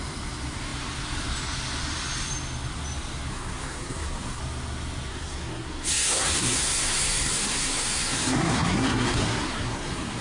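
Subway car standing at a platform with a low steady hum, then a sudden loud hiss of compressed air about five and a half seconds in as the pneumatic doors open, with a louder burst of air and noise around nine seconds.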